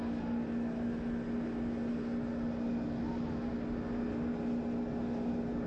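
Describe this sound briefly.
Jet ski engine running at a steady cruising pitch over a constant rushing noise.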